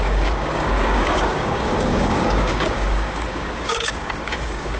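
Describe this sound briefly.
Clicks and knocks of parts being handled.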